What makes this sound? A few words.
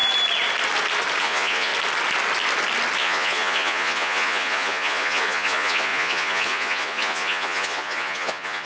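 applause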